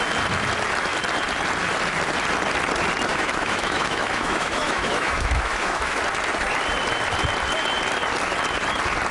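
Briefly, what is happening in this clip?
Audience applauding steadily, a large crowd clapping without a break.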